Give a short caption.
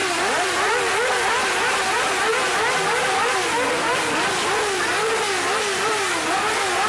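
Several motorcycle engines revved over and over, their pitch sweeping up and down again and again in overlapping throttle blips over a steady idle.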